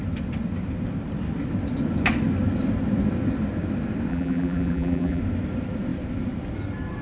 Depo Hostivar
tram ride from end stop of nr.7 till end stop of metro Hostivar. January 6 2009